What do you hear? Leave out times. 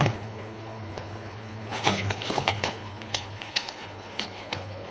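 Paperboard box of alcohol prep pads handled and its tuck flap pulled open.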